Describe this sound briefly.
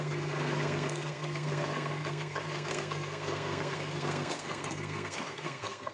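Electric stick blender running in a plastic bucket of lye soap batter, a steady motor hum under a wet churning noise as it emulsifies the mix.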